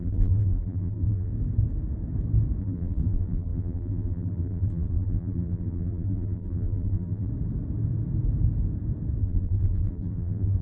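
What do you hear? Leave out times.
Steady low rumble of a car driving at a constant town speed, heard from inside the cabin: tyre and road noise mixed with the engine running.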